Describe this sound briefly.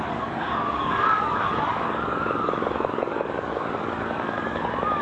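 Emergency vehicle sirens wailing, several overlapping, their pitch gliding up and down over a steady rumble of city noise.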